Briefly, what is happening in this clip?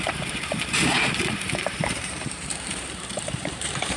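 Marinated chicken sizzling on a wire grate over a charcoal fire, with fat crackling and popping as it drips onto the glowing embers.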